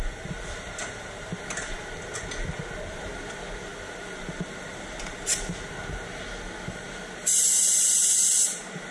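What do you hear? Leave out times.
Air spray gun hissing as it sprays white direct-gloss paint onto a car bumper.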